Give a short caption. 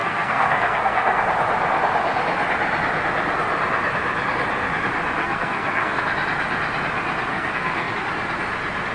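Train running on the track out of sight.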